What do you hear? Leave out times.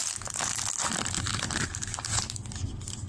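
Trading card pack wrapper being torn open and crumpled by hand.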